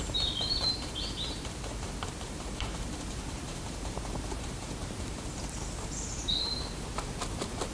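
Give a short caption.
Soft, quick dabbing taps of a sponge on a model diesel locomotive's roof, applying weathering.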